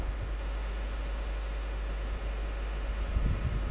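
Steady low electrical mains hum with hiss from the recording setup, and a few faint clicks.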